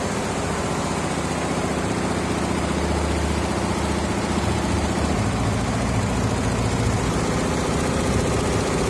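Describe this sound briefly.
Yonthin 68-head industrial embroidery machine stitching at about 900 rpm: the steady mechanical running noise of many needle heads working at once.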